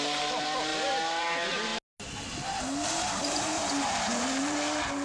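Rally car engine revving hard with tyres squealing as it slides through a tarmac corner. The sound drops out for a moment about one and a half seconds in, then another rally car's engine is held at high revs.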